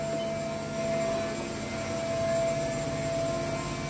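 Machine-shop hum from powered-up equipment: a steady low hum with a constant high whine over it.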